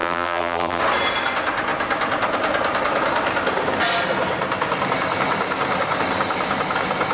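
Workshop machinery running with a fast, steady rattle of evenly spaced pulses, with a short hiss about three and a half seconds in.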